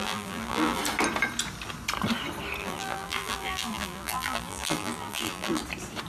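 Close-up eating sounds: chewing, with scattered sharp clicks and taps of chopsticks and a spoon against ceramic bowls and dishes. The sharpest click comes about half a second in.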